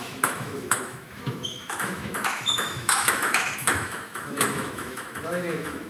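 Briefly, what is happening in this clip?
Table tennis balls clicking off bats and the table in rapid rallies, with more ball strikes from other tables at once. Indistinct voices run underneath.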